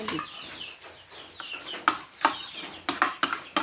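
Chickens calling with many short, repeated falling chirps, over sharp clicks of spoons against plates.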